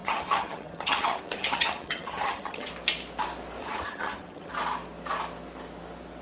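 The stringy pulp and seeds being scraped out of a halved spaghetti squash: a quick, irregular run of short scraping strokes that stops about two-thirds of the way through.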